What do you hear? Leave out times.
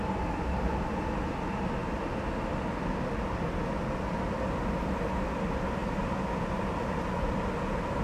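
Sapporo Municipal Subway Toho Line 9000-series rubber-tyred train running between stations, heard from inside the car.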